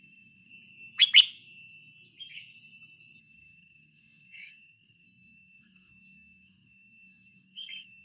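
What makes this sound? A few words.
bulbul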